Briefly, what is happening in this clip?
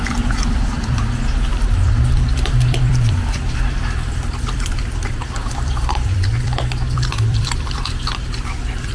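A raccoon chewing and crunching dry kibble, with irregular sharp crunches and clicks.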